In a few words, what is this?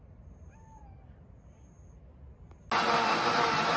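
blender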